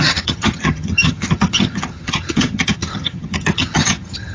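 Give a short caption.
Light, irregular clicks and small scrapes of an 11 mm spanner being worked on the brake pipe union nut at a drum brake wheel cylinder as the nut is unscrewed.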